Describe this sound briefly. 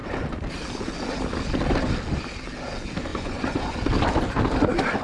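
Mountain bike rolling over rocky dirt singletrack: tyre noise and the bike rattling over stones.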